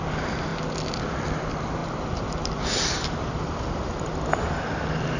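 A popper's treble hooks being worked out of a smallmouth bass's mouth by hand: a brief rustle about halfway and a small click a little later, over a steady background rush.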